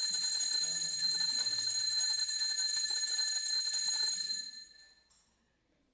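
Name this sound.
temple bell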